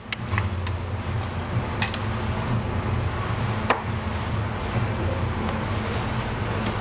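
A few sharp metal clicks and knocks from handling a manual tornado potato spiral cutter: one loud click at the start, more about one and a half and three and a half seconds in. A steady low hum runs underneath throughout.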